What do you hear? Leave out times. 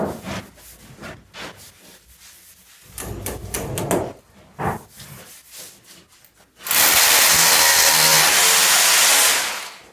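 Scrapes and knocks of a trowel working mortar along a course of aerated concrete blocks.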